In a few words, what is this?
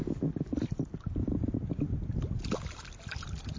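fish splashing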